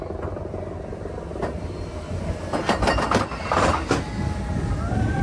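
Steel roller coaster train running along its track: a steady low rumble, with a cluster of sharp clacks about three to four seconds in and a brief high wheel squeal near the end.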